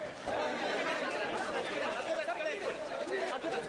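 Several people talking over one another: a dense chatter of overlapping voices with no single clear speaker.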